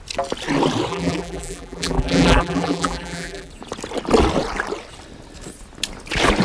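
Paddle strokes of an inflatable kayak splashing into a fast creek current: four strokes about two seconds apart, the loudest a little past two seconds in, with water trickling between them.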